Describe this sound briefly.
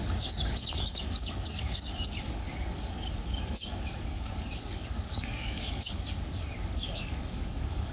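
Small songbirds singing.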